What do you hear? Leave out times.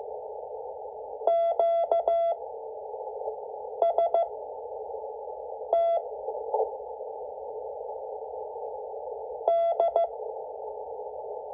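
W1AW's 5 wpm Morse code practice received on an Icom IC-718 HF transceiver in CW mode.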